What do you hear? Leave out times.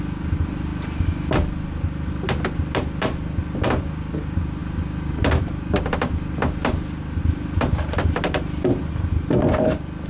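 Hammer blows on wooden deck boards.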